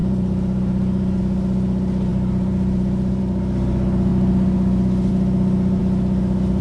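Outrigger boat's (bangka's) engine running steadily underway, a constant drone that gets a little louder about halfway through.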